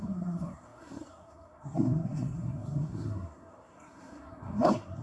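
A hound dog grumbling and bay-barking in three long, low, rumbling stretches, with a short, sharper bark just before the last one. It is the dog's wary complaint at something unfamiliar in the yard.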